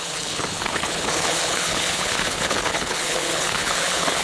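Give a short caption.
Quadcopter's electric motors and propellers whining in flight, recorded from the onboard camera, the pitch of the motors wavering up and down as the throttle is worked, over a rush of wind noise.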